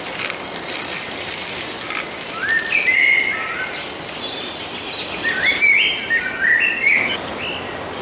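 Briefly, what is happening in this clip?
Woodland birdsong: several birds chirping and trilling throughout, over a soft outdoor hiss, with a few sharp clicks scattered through.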